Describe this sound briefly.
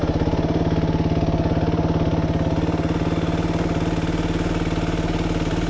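Suzuki RMX450Z's single-cylinder four-stroke engine ridden slowly along a trail, its revs rising and falling with the throttle.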